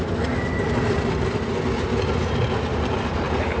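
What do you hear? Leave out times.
Tram running past at close range, its wheels rumbling on the rails with a light clickety-clack.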